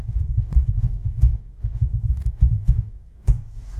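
Typing on a computer keyboard: quick runs of keystroke clicks with dull thumps, broken by brief pauses.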